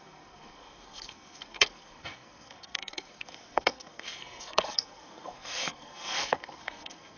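Handling noise: scattered sharp clicks and knocks with short rubbing swishes between them, the loudest click a little over one and a half seconds in.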